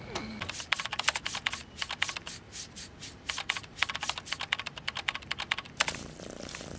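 Typing on a laptop keyboard: rapid, uneven key clicks that stop about six seconds in.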